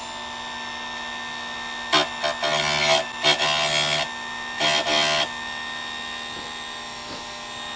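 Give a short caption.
Harbor Freight electric chainsaw sharpener switched on with a click.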